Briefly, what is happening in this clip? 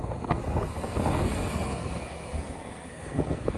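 Alstom Coradia LINT 41 diesel railcar running at the station, with engine and wheel-on-rail noise.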